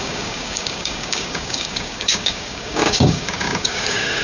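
A socket and wrench being handled: a few faint sharp clicks, then one duller knock about three seconds in.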